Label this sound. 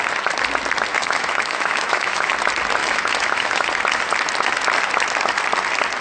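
audience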